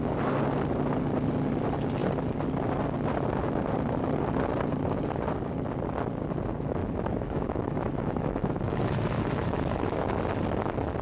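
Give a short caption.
Motorcycle running at road speed, with wind rushing hard over the microphone and a steady engine hum underneath.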